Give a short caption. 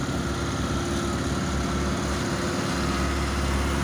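Motorcycle engine of a homemade mini truck idling steadily.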